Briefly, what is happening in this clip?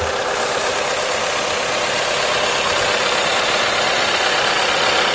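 Volkswagen 1.4 TSI turbocharged four-cylinder petrol engine idling steadily, heard up close in the open engine bay.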